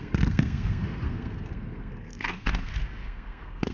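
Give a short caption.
Aerial fireworks display: a rapid, continuous barrage of shell bursts and crackling.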